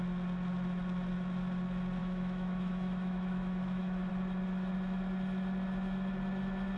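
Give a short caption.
Motorcycle engine running at a steady cruising speed.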